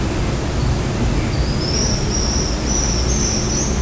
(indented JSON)
{
  "title": "Ibagué, Tolima, Colombia - Bat?",
  "date": "2013-09-03 04:11:00",
  "description": "bat y a room",
  "latitude": "4.43",
  "longitude": "-75.22",
  "altitude": "1162",
  "timezone": "America/Bogota"
}